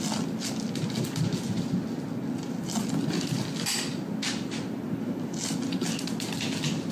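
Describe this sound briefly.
Irregular light clicks and taps of dry cat food kibble skittering across a hard tile floor and a cat's paws and claws striking the tile as she chases and bats at it.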